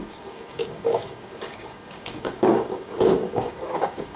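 Hard plastic robot-vacuum parts being handled and set down on a table: scattered light clicks and taps, with two sharper knocks a little past the middle.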